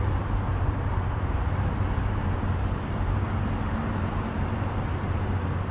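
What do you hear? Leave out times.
A vehicle engine running steadily with a constant low hum, over an even wash of outdoor traffic noise.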